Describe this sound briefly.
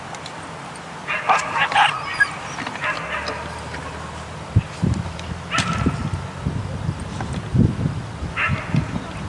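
Puppies yipping and whining in short high-pitched bursts, several times over.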